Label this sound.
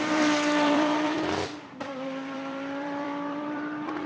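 rally car engine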